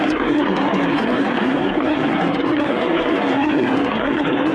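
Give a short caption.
Steady, loud drone of a vehicle travelling along a highway.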